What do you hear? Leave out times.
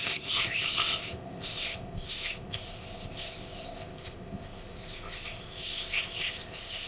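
Silicone spatula mashing and mixing granulated sugar into butter in a glass bowl: gritty scraping and rubbing strokes.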